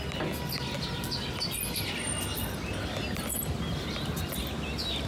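Small birds chirping and twittering in the early morning, many short overlapping calls, over a faint steady background noise.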